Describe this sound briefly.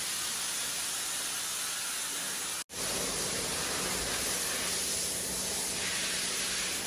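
Steady hiss of high-pressure water spray in a car wash bay, with the steady low hum of the pump under it for most of the first part.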